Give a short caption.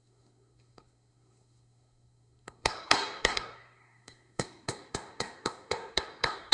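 Small ball-peen hammer tapping the tabs of the metal top plate on a ball-and-trunnion U-joint housing, bending them into place.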